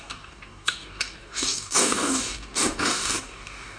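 Close-miked eating of skewered seafood in sauce: a few sharp wet chewing clicks, then two louder slurps about two and three seconds in.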